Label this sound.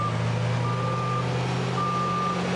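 truck engine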